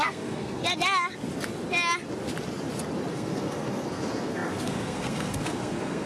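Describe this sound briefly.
Ocean surf breaking on a sandy beach, a steady loud rush with wind buffeting the microphone.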